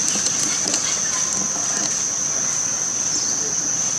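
Steady high-pitched drone of insects in the forest, with a single sharp click about a second in.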